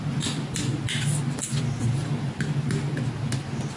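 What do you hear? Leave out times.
Light, scattered clicks and taps of a small plastic toy hand mirror being picked up and handled, over a low steady hum.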